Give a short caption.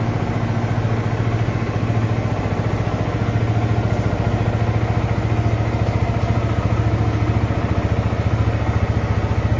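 A 2014 Yamaha YZF-R125's 125 cc single-cylinder four-stroke engine idling steadily and smoothly.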